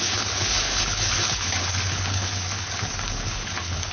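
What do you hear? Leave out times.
Ginger-garlic paste frying in hot mustard oil and onions, sizzling as it is stirred with a spatula.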